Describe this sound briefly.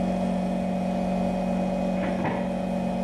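Interior of a Kawasaki C151 MRT car standing at the platform, with a steady electrical hum from the train's equipment.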